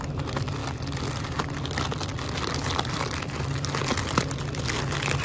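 Plastic instant-noodle packets crinkling and rustling as they are handled and pulled off a shelf, with a steady low hum underneath.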